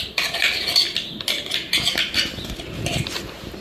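A spoon scraping and tapping in a tall plastic beaker of thick homemade mayonnaise: scattered light clicks and soft scrapes.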